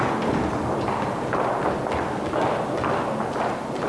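Footsteps of a group of people walking down choir risers and across a stage: irregular hard-soled knocks, a few a second.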